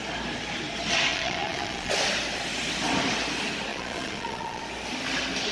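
Ice hockey play in an indoor rink: several short hissing scrapes of skate blades on the ice, the loudest about a second in, over a steady low rink hum.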